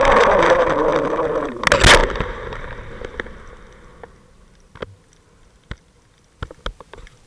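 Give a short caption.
An underwater camera on a fishing line is knocked and scraped as it is jerked about in the water.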